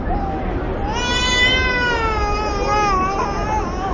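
A long wailing vocal cry about a second in, lasting a little over two seconds, rising slightly then sliding down, over faint street chatter.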